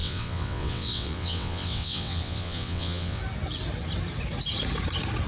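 Birds chirping in short, scattered calls over a steady low rumble of outdoor noise.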